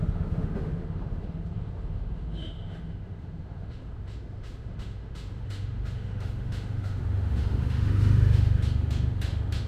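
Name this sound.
motorcycle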